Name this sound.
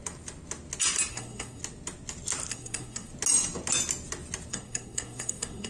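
cutlery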